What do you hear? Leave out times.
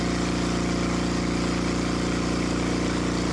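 Timber Harvester bandsaw mill's engine running steadily.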